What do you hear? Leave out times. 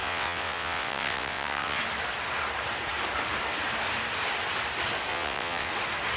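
Freight train's covered grain hopper cars rolling past: a steady rumble and rattle of steel wheels on the rails, with scattered faint clicks.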